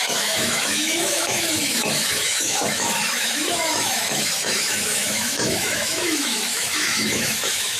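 Spatula stirring and scraping food in a frying pan, with a sizzle under it, squeaky scrapes and several sharp knocks against the pan.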